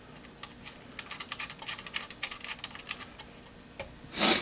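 Small metal cooler-mounting adapter screws being threaded by hand into the corner holes of an LGA 2011 CPU socket: a run of light, irregular clicks and ticks. A short breathy hiss comes near the end.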